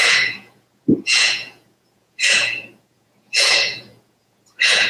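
A woman's sharp forced exhalations through the mouth, five in a row about every 1.2 seconds, one with each oblique crunch. A brief low thump comes just after the first breath.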